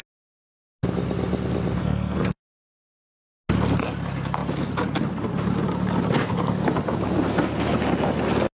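Vehicle engine running steadily, with wind noise on the microphone, heard in short pieces broken by abrupt cuts to dead silence.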